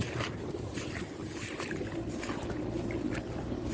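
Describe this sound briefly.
Combine harvester's engine running steadily, a low mechanical drone.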